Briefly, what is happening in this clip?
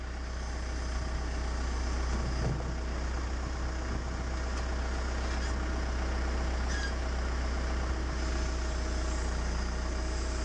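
Backhoe engine running steadily while its arm lifts a heavy timber beam.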